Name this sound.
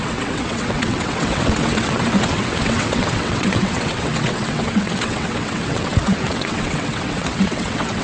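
rain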